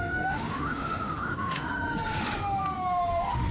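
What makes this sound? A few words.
police siren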